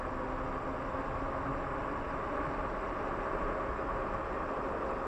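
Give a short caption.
Lyric Graffiti e-bike riding at steady speed: a steady rush of wind and tyre noise, with a faint steady whine from the electric motor.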